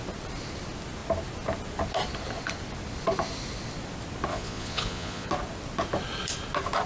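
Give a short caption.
Scattered light clicks and taps of plastic model-kit parts and a hobby knife being handled and set down on a cutting mat.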